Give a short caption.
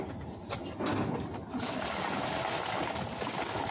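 Dry oak leaves rustling as a large plastic nursery pot full of them is handled and tipped into cardboard boxes, with scattered knocks and clicks of plastic and cardboard.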